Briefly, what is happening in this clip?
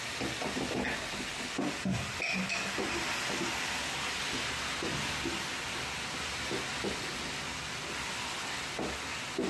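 Pieces of liver frying in a metal pan with a steady sizzle.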